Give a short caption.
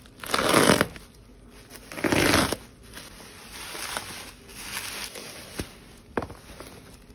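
Bubble-wrapped parcel being torn open.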